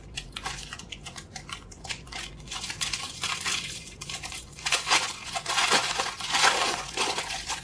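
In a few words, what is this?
plastic bag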